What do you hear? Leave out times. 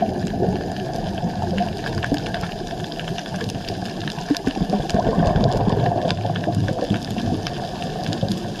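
Underwater sound picked up by a camera in its waterproof housing.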